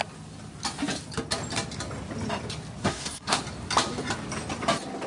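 Metal spatulas tapping and scraping on a flat-top griddle as scallion pancakes are flipped and pressed: a run of irregular sharp clicks and knocks.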